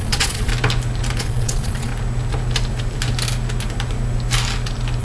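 Small plastic pieces of a 46mm mini 4x4 puzzle cube clicking as they are pulled out of the puzzle and set down on a desk: many light, irregular clicks. A steady low hum lies underneath.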